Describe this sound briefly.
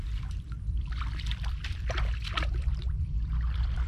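Shallow water splashing and trickling in irregular bursts, over a steady low rumble.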